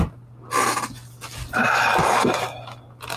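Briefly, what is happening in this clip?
Plastic bag crinkling and rustling in irregular bursts as a slabbed, CGC-graded comic is handled in it.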